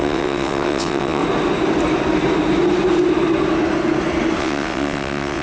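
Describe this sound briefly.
Electric tram rolling past on street track.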